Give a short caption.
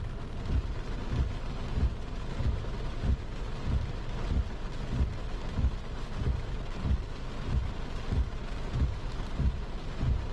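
Heavy rain drumming on a car's roof and windshield, heard from inside the car: a steady hiss with dense, irregular thuds of large drops.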